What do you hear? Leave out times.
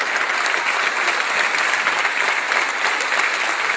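Congregation applauding steadily: dense, sustained clapping from a large group.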